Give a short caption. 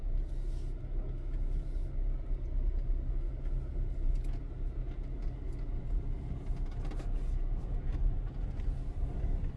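Car driving, heard from inside the cabin: a steady low engine and road rumble.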